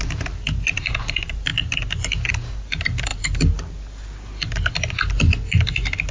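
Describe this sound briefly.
Computer keyboard typing.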